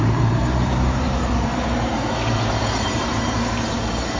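A motor vehicle's engine running with a steady low hum that slowly fades.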